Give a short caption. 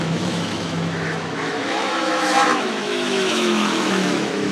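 NASCAR stock car V8 engines idling with a low, uneven rumble, the throttle blipped again and again so the pitch swoops up and falls back several times.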